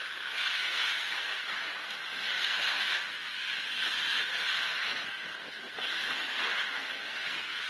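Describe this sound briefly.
Small wind-driven waves breaking and washing up a shingle-and-shell beach.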